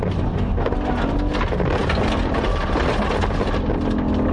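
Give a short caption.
Rally car engine at full stage pace, heard from inside the cabin, its pitch rising and dropping repeatedly through gear changes. Several spells of loud hiss from the tyres and loose gravel under the car.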